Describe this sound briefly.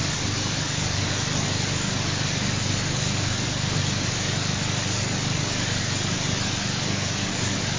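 Steady rushing hiss of water and air from a paper-pulp water filtration setup, a metal pipe and ribbed hose working in a tank of grey slurry, with a low machine hum underneath.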